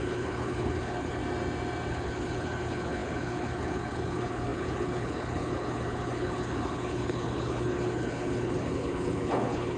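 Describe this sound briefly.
Steady hum of running shop machinery.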